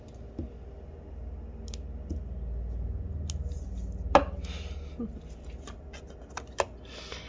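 Glue stick rubbed over a small paper cutout, with scattered light clicks and taps as the paper piece is handled and pressed onto a cardboard box. The sharpest click comes about four seconds in.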